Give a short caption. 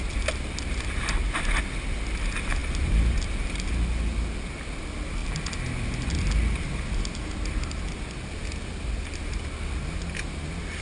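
Car driving, heard from inside the cabin: a steady low road and wind rumble with scattered light knocks and clicks.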